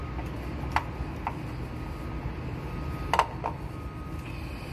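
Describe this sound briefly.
Light plastic clicks and taps as a car's ignition coil and its wiring connector are handled and wiped with a cloth, a few sharp clicks scattered over a steady low rumble.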